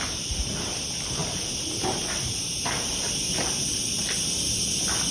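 Steady high-pitched chirring of crickets, with a few faint scuffs of footsteps on gravel and concrete.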